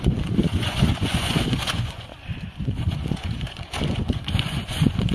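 Wind buffeting the microphone: an irregular, gusty low rumble.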